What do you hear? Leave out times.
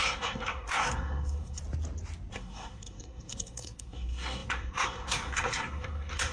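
Small metal hardware clinking and jingling: steel washers and nylock nuts handled in the hand and bolts set into a metal bike-rack channel.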